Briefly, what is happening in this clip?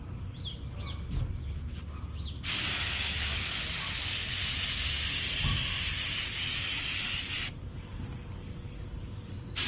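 Gravity-feed air spray gun spraying primer onto car bodywork.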